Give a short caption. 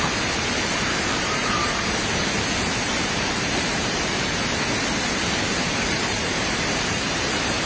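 Small waterfall pouring down a rock face onto rocks and into a shallow pool: a steady, unbroken rush of falling and splashing water.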